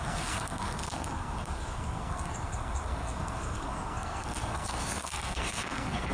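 Footsteps walking over grass and dirt strewn with leaves and bark, with scattered soft crunches and taps. There is a faint run of quick, high chirps from about one and a half to three and a half seconds in.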